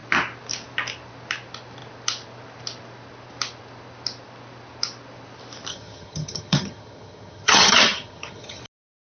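Clicks from the built-in TSA combination lock of a Briggs & Riley Sympatico suitcase. First a sharp click as the small reset pin is pushed down with a pen, then a run of light clicks as the three number dials are turned to set a new combination. About seven and a half seconds in comes a louder, short scraping rasp of the zipper pulls being slid along the zipper, and then the sound cuts off.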